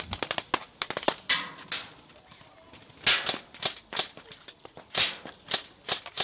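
Airsoft guns firing: a quick string of shots in the first second and a half, then louder single snaps every half-second to second.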